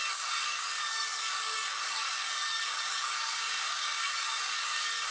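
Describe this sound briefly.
Handheld electric carving tool running at a steady high whine, its bit grinding and rounding off the chopped top of a ficus trunk.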